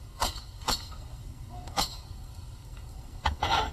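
Airsoft gunfire: three sharp single shots in the first two seconds, then another shot followed by a short noisy burst near the end.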